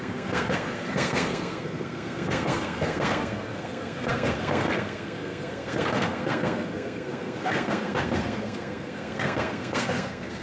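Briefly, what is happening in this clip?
A long train rolling past.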